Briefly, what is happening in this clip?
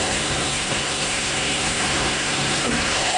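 Steam shrink tunnel hissing steadily as shrink-wrapped coconuts pass through it on a conveyor.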